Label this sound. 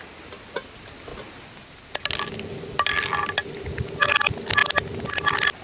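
walnuts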